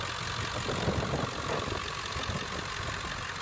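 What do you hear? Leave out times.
Ford 7.3-litre Power Stroke turbo-diesel V8 idling steadily, heard up close with the hood open.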